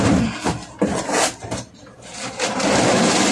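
Cardboard box flaps being pulled open and scraping against each other, with rustling as the plastic-wrapped table fan inside is handled. The noise comes in irregular bursts, with a short pause midway and steadier rustling near the end.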